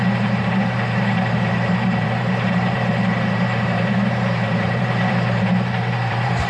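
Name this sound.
lathe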